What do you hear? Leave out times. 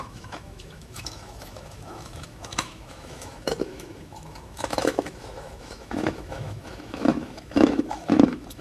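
Thin, flaky ice being crunched and chewed.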